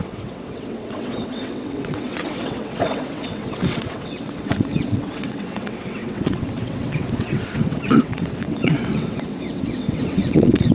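A hooked rainbow trout splashing and thrashing at the surface close to the bank, over a steady patter of rain on the water, with a louder, rougher spell of splashing about two seconds before the end.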